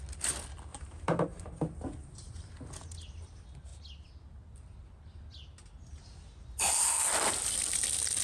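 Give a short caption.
A run of light knocks and clinks.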